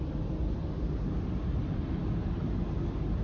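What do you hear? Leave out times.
Steady low rumble of a car driving through deep floodwater, heard from inside the cabin.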